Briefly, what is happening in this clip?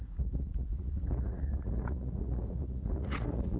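Wind buffeting the camera microphone on an exposed summit: a loud, steady low rumble.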